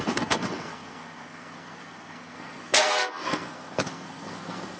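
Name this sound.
train horn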